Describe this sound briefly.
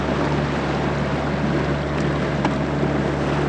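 Motorboat engine running at a steady speed, with water rushing past.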